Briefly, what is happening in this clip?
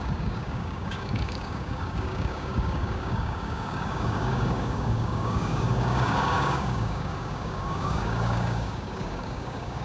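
2019 Ram 3500 cab-and-chassis truck driving slowly.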